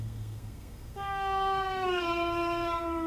Mladinska, Maribor, Slovenia - late night creaky lullaby for cricket/14/part 1
cricket outside, exercising creaking with wooden doors inside